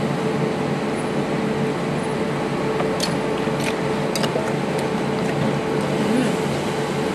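Wooden pestle and metal spoon tossing boiled bamboo shoots in an earthen mortar, with a few light clicks of the spoon against the mortar about three and a half seconds in, over a steady mechanical hum.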